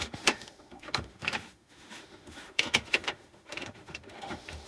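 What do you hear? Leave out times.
Irregular clicks, taps and rustles of hands working wires and twist-on wire nuts inside a pool heater's sheet-metal electrical box.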